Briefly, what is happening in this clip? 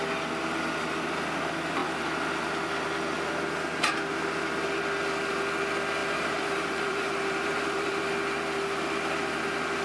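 Caterpillar 308 mini hydraulic excavator's diesel engine running steadily under working load as the boom and bucket move, with a steady hum over the engine noise and an occasional sharp clank.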